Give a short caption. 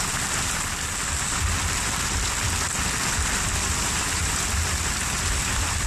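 Heavy rain pouring onto the open sea surface.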